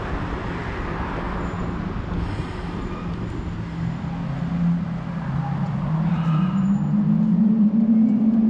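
Road traffic heard from a moving bicycle, with wind rushing over the microphone. A motor vehicle's engine close by grows louder over the last few seconds, its pitch rising slightly.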